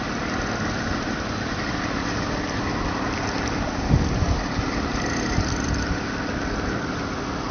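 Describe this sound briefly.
Steady rushing outdoor background noise.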